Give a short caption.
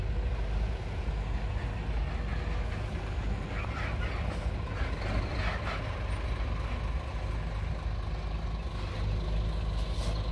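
Heavy diesel trucks idling with a steady low rumble, with a few short hisses of air from their air brakes.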